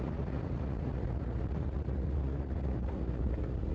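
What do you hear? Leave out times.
Kawasaki Z900's inline-four engine pulling hard in repeated rising surges as the bike accelerates, under a heavy, steady wind rumble on the microphone.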